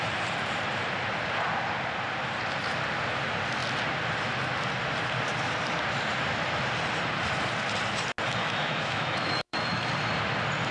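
Loud, steady rushing noise with no pitch, cut off twice for an instant about three quarters of the way through.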